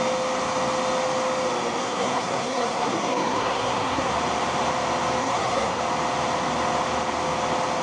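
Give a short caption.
Shopsmith combination machine switched on as a lathe.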